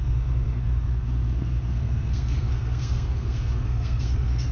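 Steady, loud low rumble with a few faint rustles and clicks about halfway through.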